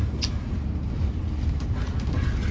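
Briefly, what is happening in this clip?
Battery-electric Alexander Dennis Enviro400EV double-decker bus heard from inside while it is moving: a steady low rumble of the road and running gear, with short rattles and knocks from the body and windows.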